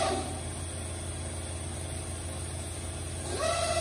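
Komo Fusion 512 five-axis CNC router running, with a steady low hum throughout. Its drives whine as the spindle head moves: the whine stops about a third of half a second in and rises back in about three seconds in.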